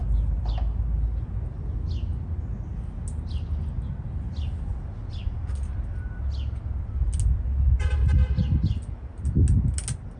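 Small birds chirping over and over, short downward-sweeping calls, over a low steady outdoor rumble. Late on, a brief rattle and two soft knocks, the loudest sounds, as things are handled at the cooking pot.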